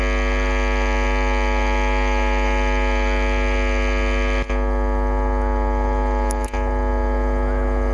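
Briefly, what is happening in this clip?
WDP4D diesel locomotive's two-stroke V16 EMD 710 engine working hard as it approaches, a steady drone with many layered tones over a low hum.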